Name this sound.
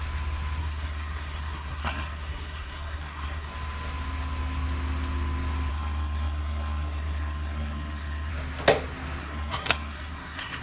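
drill press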